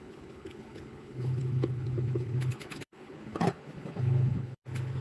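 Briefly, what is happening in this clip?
Kitchen sounds at a pot of boiling soup: scattered light clicks and clinks from a pepper shaker and a stirring utensil, over a low hum that comes and goes.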